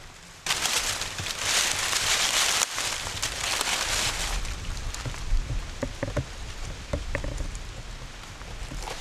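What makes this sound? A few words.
footsteps in leaves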